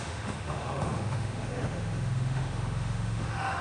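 A motor vehicle's engine running, a low hum that swells in the middle and eases off near the end.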